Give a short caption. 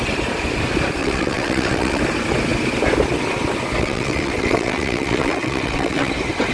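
Passenger coaches of a steam-hauled train rolling steadily past at close range.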